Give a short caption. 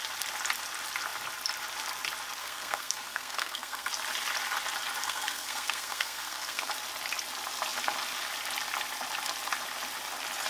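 Shiso-wrapped chicken pieces in rice-flour batter shallow-frying in hot oil in a frying pan: a dense, steady sizzle and crackle of bubbling oil.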